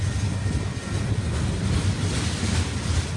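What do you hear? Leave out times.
Freight train cars, mostly covered hoppers, rolling past close by: a steady rumble of steel wheels on rail, with a run of clicks from the wheels over rail joints.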